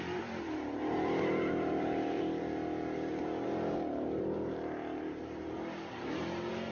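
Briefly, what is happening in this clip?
Car engine held at high revs during a burnout, its pitch dipping and climbing back several times as the rear tires spin in a cloud of smoke.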